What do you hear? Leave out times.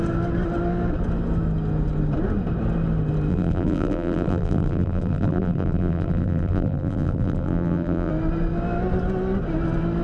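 Porsche 997 GT3 rally car's flat-six engine heard from inside the cabin under hard driving.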